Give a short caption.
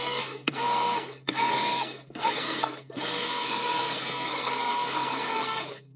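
Hand-held immersion blender puréeing hot cooked fruit in a pot: the motor runs with a steady whine in four short pulses.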